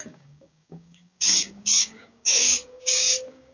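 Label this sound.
spray can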